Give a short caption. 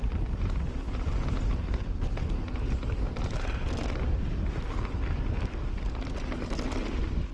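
Wind buffeting the microphone of a bike-mounted or helmet camera while a mountain bike descends a dirt trail, with the tyres running over dirt and short knocks as the bike rattles over bumps.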